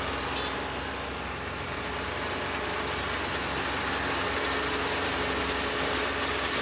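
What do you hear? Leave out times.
Kubota DR472 combine harvester's 72-horsepower diesel engine running steadily, with a steady whine over the low drone.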